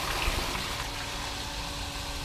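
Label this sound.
tap water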